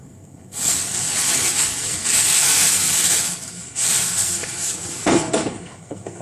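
Shuffling, rustling noise in several stretches, starting about half a second in, as a tray of glass cups is carried along. About five seconds in there is one sharp knock, followed by a few faint ones.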